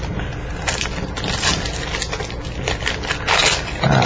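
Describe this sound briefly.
Plastic wrapper of a baseball card pack crinkling and tearing as hands work it open, in several bursts of rustling.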